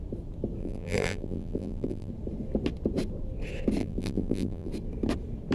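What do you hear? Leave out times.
Pencil scratching on paper in many short strokes, drawing blades of grass; faint, with a few sharper ticks scattered through.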